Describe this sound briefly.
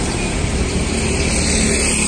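Street traffic, with motorcycles passing close by.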